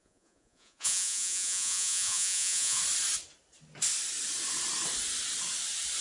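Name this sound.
spray gun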